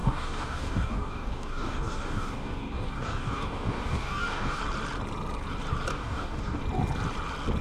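Wind buffeting the microphone over water, with the whir of a spinning reel being cranked steadily to bring in a hooked fish.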